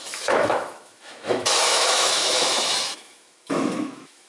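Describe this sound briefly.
A wooden box being handled on a countertop: a few wooden knocks.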